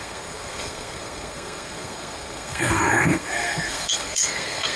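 Handling of a steel pipe wrench and iron pipe fittings on a gas line. It is quiet at first, then a brief burst of noise about two and a half seconds in, followed by two sharp metal clinks about a third of a second apart.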